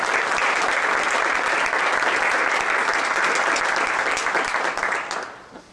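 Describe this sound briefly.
Audience applauding.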